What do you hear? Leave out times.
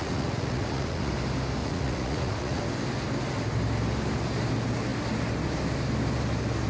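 High-speed passenger boat's engines droning steadily, with the rush of the churning wake behind the stern.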